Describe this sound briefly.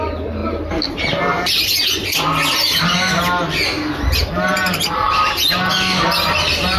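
A flock of lovebirds, Fischer's lovebirds among them, chattering constantly with shrill, rapid chirps and harsh squawks, a few squawks standing out louder.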